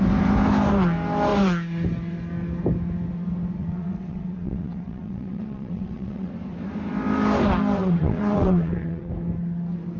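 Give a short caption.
Race car doing a burnout, tyres spinning and smoking. The engine is held high and steady, with repeated surges of harder revving that each drop away again.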